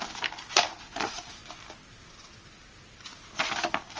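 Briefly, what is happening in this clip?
Plastic packaging, a folded paper leaflet and a frosted PEVA shower curtain liner crinkling and rustling as they are handled.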